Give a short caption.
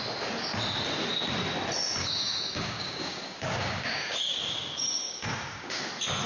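Basketball dribbled on a hardwood gym court, bouncing at uneven intervals, with short high sneaker squeaks from players' shoes on the floor.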